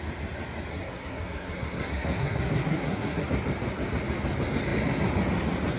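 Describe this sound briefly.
Long string of open-top freight cars rolling past on steel wheels: a steady rumble of wheels on rail with repeated clickety-clack as the wheels cross the rail joints. A heavier low rumble fades in the first moment as the locomotives move off.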